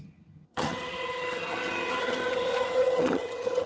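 Electric garage door opener running, a steady motor hum and whine as the door travels. It starts about a second in and stops just before the end, with a few light clicks near the end.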